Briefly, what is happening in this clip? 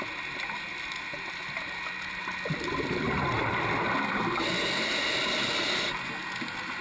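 A scuba diver breathing underwater through a regulator.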